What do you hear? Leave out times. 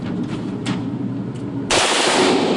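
Two long bursts of full-automatic fire from an MP5 submachine gun.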